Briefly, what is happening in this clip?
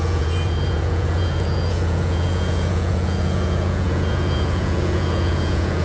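Wirtgen W1900 cold milling machine's diesel engine running steadily under load, with a backup alarm beeping over it in short, evenly spaced beeps.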